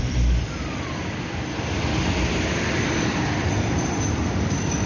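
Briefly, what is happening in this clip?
Diesel railcar train pulling away from a station platform.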